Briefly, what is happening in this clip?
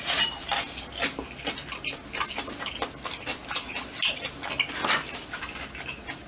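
Close-miked eating of smoked chicken: chewing and biting, with meat pulled apart by hand and many scattered sharp clicks.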